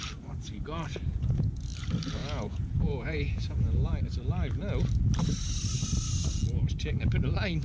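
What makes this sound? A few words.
fishing reel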